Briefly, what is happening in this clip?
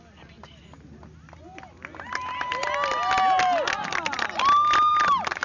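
Several children shouting and screaming at once in high voices.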